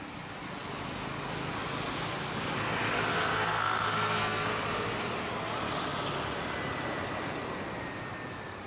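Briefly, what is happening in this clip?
Boeing 737-800 jet engines on final approach and landing: a steady jet noise that swells and eases as the airliner passes, with a faint whine.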